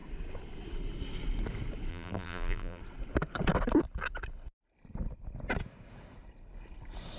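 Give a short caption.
Sea water sloshing and splashing around a camera held at water level on a bodyboard as the rider paddles through the surf, with wind on the microphone.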